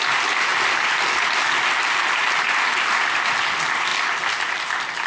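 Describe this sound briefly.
Audience applauding.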